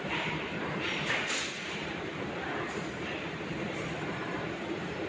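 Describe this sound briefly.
Forklift engine running steadily as it lowers a load of concrete railway sleepers onto a truck.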